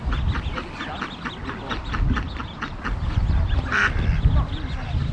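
A mother duck and her ducklings calling: short calls repeated several times a second.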